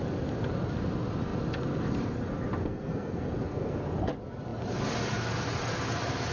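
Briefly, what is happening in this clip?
1996 Ford F-150 pickup engine idling steadily, heard over its open engine bay.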